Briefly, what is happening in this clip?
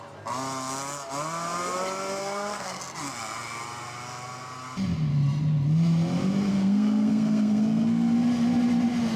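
FSO Polonez Caro rally car driven hard, its engine revving with the pitch rising and falling through gear changes and corners.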